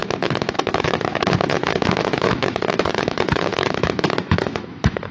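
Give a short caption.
Fireworks starmine barrage.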